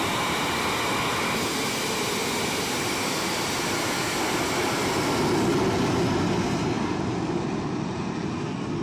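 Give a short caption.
Shockwave jet truck's three Pratt & Whitney J34 jet engines running at full power with afterburners lit: a loud, steady jet blast whose tone jumps abruptly a few times.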